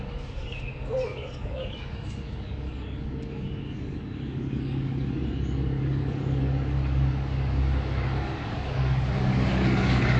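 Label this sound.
vehicle engine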